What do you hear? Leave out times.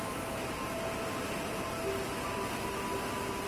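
Deutz-Fahr combine harvester and Valtra tractor running side by side as the combine unloads grain through its auger into the trailer: a steady drone of engines and machinery, with faint whining tones that come and go.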